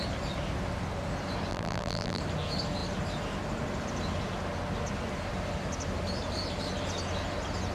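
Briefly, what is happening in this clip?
Steady low drone of a passing cargo ship's engine.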